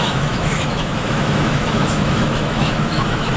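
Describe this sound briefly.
Steady engine drone and road noise inside the cab of an intercity bus driving at speed on a wet road in rain.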